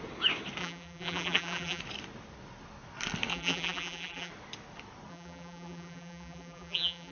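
Crinkling plastic rustle in two short spells, from handling a wireless door/window contact and its plastic-wrapped magnet. A few short, high, falling chirps come at the start, about half a second in, and near the end.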